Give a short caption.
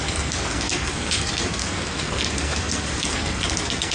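Steady rain falling on a wet concrete patio and its puddles: an even hiss dotted with frequent sharp ticks of individual drops.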